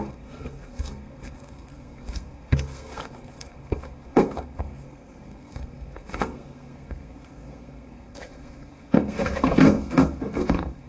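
Hands rounding a ball of soft bread dough inside a clear plastic food container, with scattered soft rubs and light knocks against the plastic. About nine seconds in comes a burst of louder plastic clattering, the loudest part.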